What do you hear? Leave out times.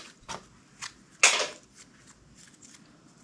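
Clear slime being handled by hand.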